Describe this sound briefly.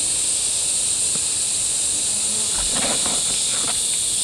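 Steady, high-pitched insect chorus.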